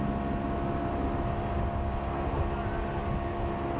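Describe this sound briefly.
Boat motor running at a steady speed, a constant droning hum.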